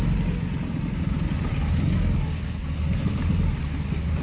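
ZAZ-965 Zaporozhets' rear-mounted air-cooled V4 engine running steadily with a low-pitched drone, heard from inside the small car's cabin as it drives over a rutted track.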